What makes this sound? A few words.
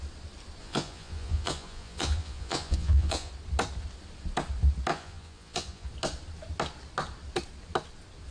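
chopping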